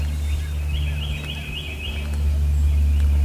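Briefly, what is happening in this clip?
Strutting wild turkey gobbler drumming.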